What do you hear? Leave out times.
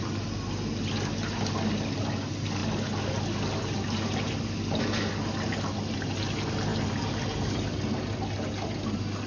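Tap water running into a stainless steel sink partly filled with water, splashing as a gutted sea bream is rinsed under the stream by hand.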